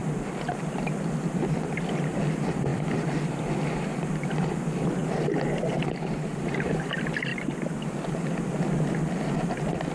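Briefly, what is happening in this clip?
Underwater sound heard through a submerged camera: a steady muffled water rush, broken by frequent irregular sharp clicks and crackles and a few brief higher chirps.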